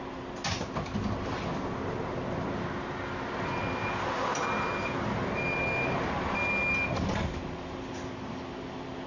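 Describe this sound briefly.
Tram standing at a stop with its sliding doors working: a sharp clack.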